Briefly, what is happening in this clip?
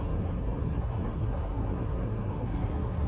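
Steady rumble of wind on the microphone and city traffic noise heard from a moving bicycle.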